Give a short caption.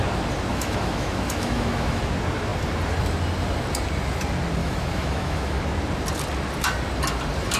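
Steady street-market background noise with a low traffic rumble. A few sharp metal clicks of steel tongs against a steel tray stand out.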